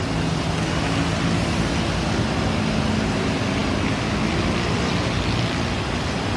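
Airbus A320-214 airliner with CFM56-5B turbofan engines passing overhead in flight, a steady jet rumble and hiss with faint low hums under it.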